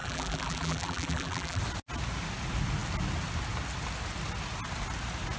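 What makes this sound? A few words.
rain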